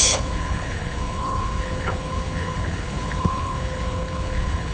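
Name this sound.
breath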